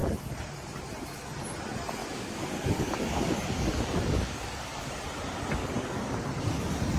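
Wind buffeting the microphone, uneven and gusty, over city street traffic.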